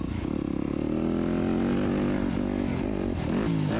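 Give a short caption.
Yamaha dirt bike engine heard from on board while riding, revving up and falling back again and again as the rider works the throttle and gears over the track.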